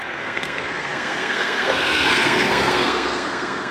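A passing vehicle: its noise swells, is loudest about halfway through, and fades again.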